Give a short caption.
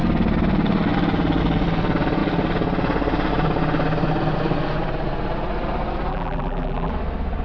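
Helicopter with a four-bladed main rotor flying low overhead.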